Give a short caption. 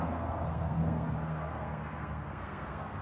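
A vehicle passing by.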